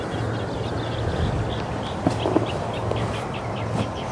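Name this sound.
pouring water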